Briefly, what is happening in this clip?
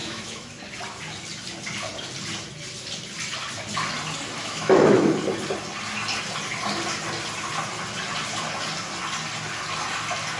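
Kitchen tap running a steady stream into a stainless steel sink as dishes and cutlery are rinsed under it by hand.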